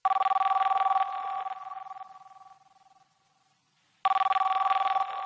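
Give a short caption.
Telephone ringing.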